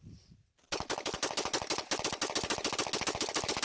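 A rapid, unbroken string of semi-automatic pistol shots, about nine a second, starting about a second in, from a Beretta 92 9mm and a Springfield XD .45 fired together.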